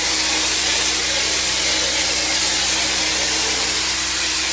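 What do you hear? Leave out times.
Steady hiss of compressed air through a drywall texture hopper gun spraying thinned joint compound for orange peel texture.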